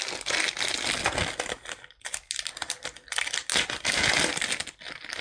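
A small plastic bag crinkling as it is handled, in irregular rustling spells with short breaks.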